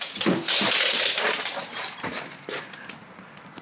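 Two excited dogs rushing for the door, their claws clattering and scrabbling on a tiled floor, with one of them briefly vocalising about half a second in. The clatter dies down after about two and a half seconds.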